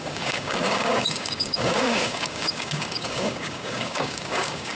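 Steel logging cable and its choker hardware being handled against a redwood log: scattered sharp clicks and a few light metallic clinks over rustling and scraping.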